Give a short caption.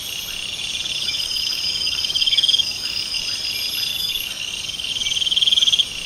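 Night chorus of calling wildlife.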